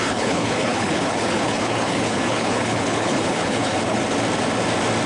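Walk-in freezer's refrigeration condensing unit running: a steady mechanical hum with fan noise.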